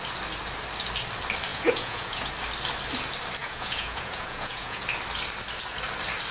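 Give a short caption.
Masala-coated fish pieces sizzling in hot oil in a frying pan.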